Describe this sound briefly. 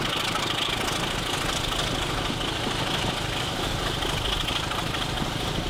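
Sulzer six-cylinder diesel engine of a Class 25 locomotive working steadily as it hauls the train, heard from a window of one of its coaches.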